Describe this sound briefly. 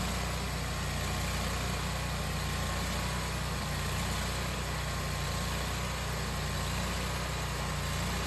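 Hudson Oscar 52 portable bandsaw mill running steadily at speed, its gasoline engine driving the spinning band blade as the saw head travels down the track toward the cant.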